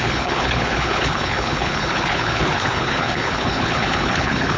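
Tteokbokki sauce simmering in a pan: a steady bubbling hiss with small scattered pops.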